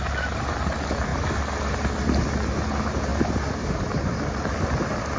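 Mercury outboard motor on a small speedboat running steadily as the boat pulls away, mixed with wind buffeting the microphone.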